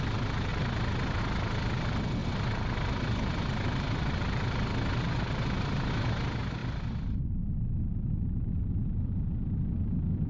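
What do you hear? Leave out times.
Helicopter in flight heard from inside the cabin: a loud, steady rotor and engine rumble.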